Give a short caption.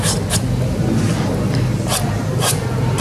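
Fingers rubbing and dragging soft pastel across textured paper to blend it.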